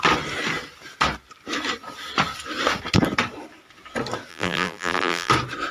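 Irregular scuffs, knocks and rubbing of someone squeezing through a tight rock cave passage, with short pauses between.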